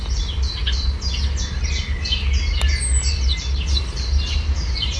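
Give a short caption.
Birds chirping.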